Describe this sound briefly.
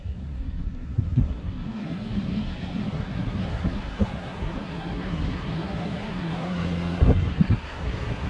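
A motorboat's engine running as the boat passes along the river.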